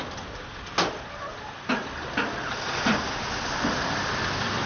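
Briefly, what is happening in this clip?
Diesel engine of a Mercedes-Benz SK 3535 dump truck running steadily while its Meiller tipper body unloads soil, with scattered clanks and knocks.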